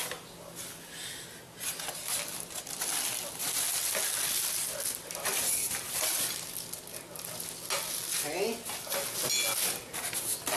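Plastic-wrapped lamp parts crinkling and rustling as they are pulled out of a styrofoam packing tray, with scattered light knocks and clicks.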